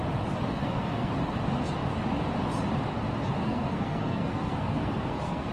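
Steady low rumble and roar of a Shinkansen train running at speed, heard from inside the passenger cabin.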